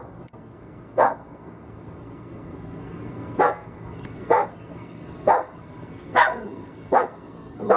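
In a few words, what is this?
dog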